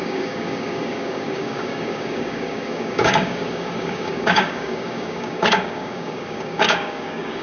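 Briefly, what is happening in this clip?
Vemag Robot 500 vacuum stuffer running with a steady electric hum.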